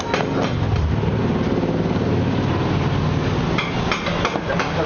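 Hand beating a thick flour-and-beer batter in a steel mixing bowl: a steady run of mixing noise, with several sharp knocks against the bowl from about four seconds in.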